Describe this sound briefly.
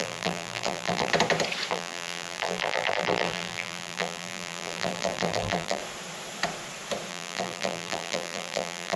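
Light metallic taps and clicks from a limited-slip differential carrier being worked by hand while its clutch-pack clearance is checked with a dial indicator. The taps come in quick runs of several at a time.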